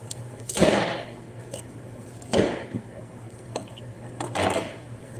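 Large knife cutting through a whole raw chicken on a cutting board: three short cutting strokes about two seconds apart, with faint clicks and knocks between them.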